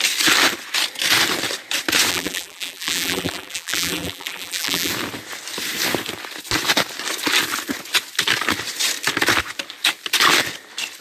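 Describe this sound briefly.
Footsteps crunching through deep snow on a steep climb: an irregular, continuous run of short crunches.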